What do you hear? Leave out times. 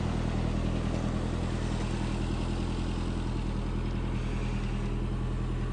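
Lancia Delta's engine idling steadily, with a few sharp clicks from the car being handled.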